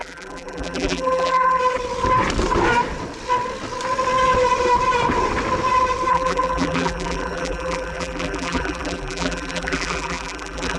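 Mountain bike rolling down a dirt trail: a steady high buzzing whine from the coasting rear hub, with knocks and rattles from bumps in the trail. The whine fades out about 7.5 seconds in.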